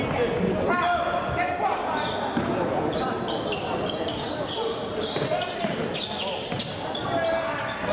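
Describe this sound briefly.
Sounds of a basketball game in a gym: a basketball bouncing on the hardwood court and players and spectators calling out, all echoing in the large hall.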